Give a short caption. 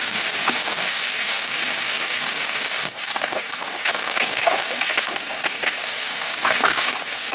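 Koi splashing and slurping at the water surface as they snatch food from a hand.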